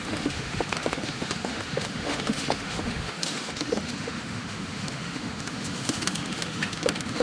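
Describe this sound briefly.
Water pouring and dripping out of banana-trunk fish traps as they are lifted from a canal, with scattered light taps and clicks as the traps are handled.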